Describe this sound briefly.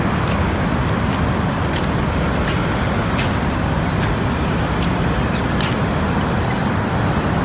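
Steady road traffic noise, with faint sharp clicks scattered through it.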